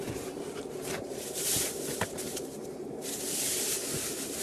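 Thin plastic sheet rustling and crinkling as it is pulled back off a cylinder head, in two bouts with a sharp click between them.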